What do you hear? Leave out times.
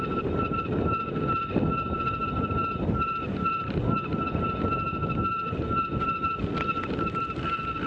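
A vehicle in motion: a steady rumble with a dense rattle, and a constant high whine over it.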